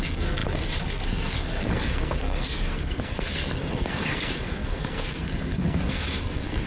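Steady rumble of a charter fishing boat's engine with wind on the microphone, and the faint whir and small clicks of a spinning reel being cranked to bring up a hooked fish.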